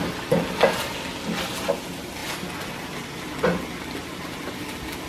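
Brussels sprouts and mushrooms sizzling softly in a stainless steel pot, with a few light knocks of a wooden spoon against the pot, mostly in the first two seconds and once more about three and a half seconds in.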